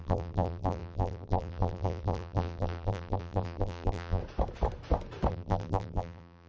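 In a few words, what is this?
dough patting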